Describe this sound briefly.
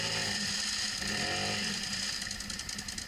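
Off-road buggy's engine revving up and dropping back again and again as the buggy, bogged in a mud hole, tries to pull free, with a few sharp knocks.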